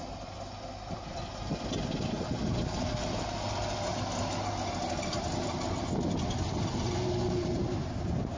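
Wartburg 353 saloon with a two-stroke engine driving up and pulling in close by, its engine running and growing louder about one and a half seconds in, then idling.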